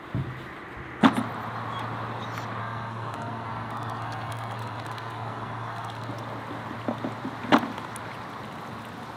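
A steady low hum over an even background hiss, with a sharp click about a second in and another near the end.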